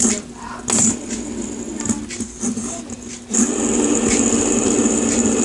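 Fidget spinner whirring on its bearing on a wooden table, with several sharp clicks as it is flicked, the loudest about half a second in. From about three seconds in it spins steadily with a faint regular ticking.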